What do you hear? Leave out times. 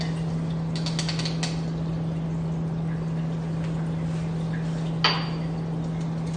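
Metal clinks of an espresso portafilter and dosing cup being handled on the counter.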